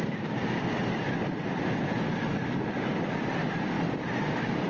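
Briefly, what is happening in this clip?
125cc motorcycle cruising steadily at speed, its engine running under a loud, unbroken rush of wind over the microphone.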